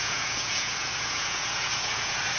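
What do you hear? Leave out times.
Pressure washer spraying a water jet.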